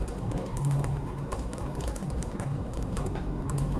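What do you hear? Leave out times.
Typing on a computer keyboard: irregular runs of keystrokes.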